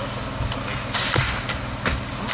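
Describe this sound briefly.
Pneumatic roofing nailer firing nails through asphalt shingles.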